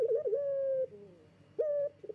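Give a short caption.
A male Barbary dove (domestic ringneck dove) cooing over and over.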